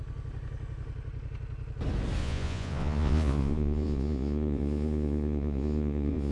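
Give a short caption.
Yamaha XSR700's parallel-twin engine pulling and shifting, its note rising and falling through the gears on the ride.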